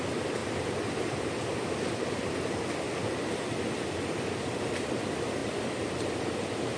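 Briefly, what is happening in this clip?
Small, fast-flowing forest stream rushing steadily over rocks.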